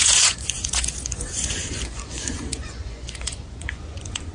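Brief crinkling rustle of plastic bubble wrap being handled, lasting about half a second at the start, followed by faint scattered small clicks.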